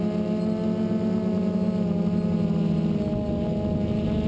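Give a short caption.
DJI F450 quadcopter's four electric motors and propellers, heard close up from the camera on the frame: a loud, steady buzzing whine of several slightly different pitches that waver together as the motors speed up and slow down.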